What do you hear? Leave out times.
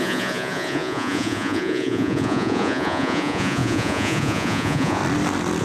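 Several MX1 motocross bikes racing, their engines revving up and down in overlapping rising and falling pitches.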